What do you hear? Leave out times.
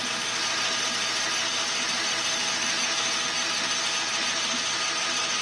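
Metal lathe running steadily with a whine of several steady gear tones over a hiss as it turns a metal tube.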